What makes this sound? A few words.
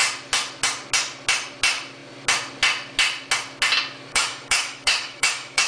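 hammer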